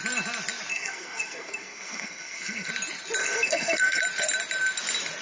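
Goats bleating faintly, short wavering calls heard twice in the first three seconds, with more wavering calls a little after three seconds. Two sharp clicks come about four seconds in.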